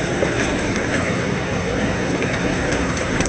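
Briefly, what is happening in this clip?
Steady rush of a shallow river running over stones, with scattered splashes and knocks from wading through the water and from a hooked coho salmon being played and netted.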